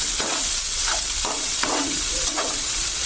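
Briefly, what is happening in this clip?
Food sizzling loudly in a frying pan as an egg is stir-fried into a spiced peas mixture, with a metal spatula scraping through it in a run of strokes.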